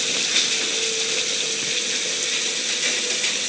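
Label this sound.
rain and siren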